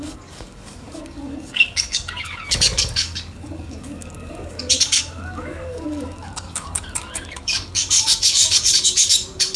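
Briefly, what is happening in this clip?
A flock of budgerigars chirping.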